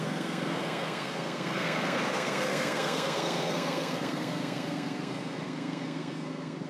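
Steady drone of a motor vehicle engine, growing louder about one and a half seconds in and easing off again.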